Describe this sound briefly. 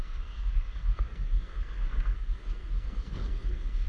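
Wind rumbling on the microphone over faint water lapping around a paddleboard, with a few soft taps.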